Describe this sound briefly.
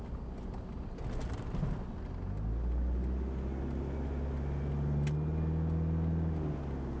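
Car engine and road noise heard from inside the cabin while driving.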